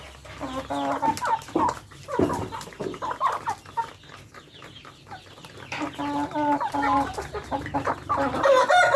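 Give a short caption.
Vietnamese fighting-cock roosters (gà chọi) crowing.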